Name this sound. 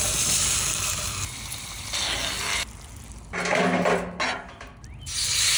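frying food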